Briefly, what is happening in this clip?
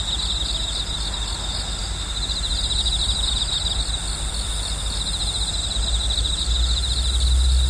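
Insects, crickets among them, chirring steadily.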